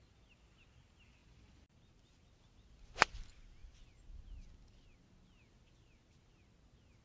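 Pitching wedge striking a golf ball once, a single sharp click about three seconds in; the shot is bladed, caught thin on the club's leading edge.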